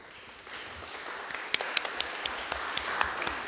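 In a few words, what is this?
applause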